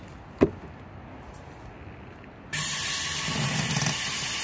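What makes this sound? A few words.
sprayer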